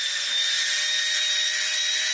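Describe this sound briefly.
Parkside PAS 4 C4 4-volt cordless screwdriver whining steadily as it drives a 4x40 mm self-tapping screw into wood with no pilot hole.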